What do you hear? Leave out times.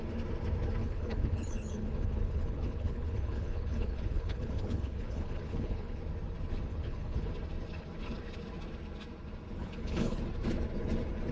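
Bicycle being ridden, heard from on the bike: a steady low rumble of tyres and wind with light rattles and clicks.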